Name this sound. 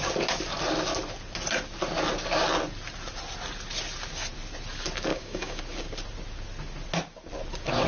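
sewing machine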